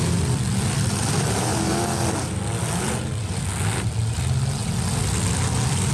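Several demolition derby cars' engines running and revving together in a steady, loud rumble.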